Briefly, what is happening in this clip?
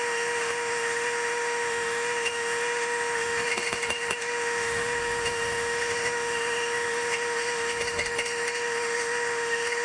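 60-horsepower Kubota tractor-backhoe working: the diesel engine and hydraulics run with a steady high whine, with scattered cracks and knocks as the bucket digs at and pries on a tree stump's roots.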